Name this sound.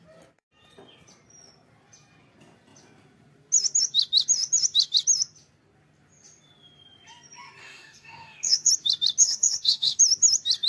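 tit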